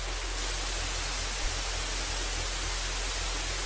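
Loud, steady hiss of static noise with a low hum beneath it, unchanging throughout.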